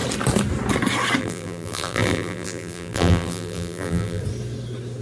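Plastic drink bottles being handled and set down on a counter: a few sharp knocks and clatters, the loudest about two seconds in.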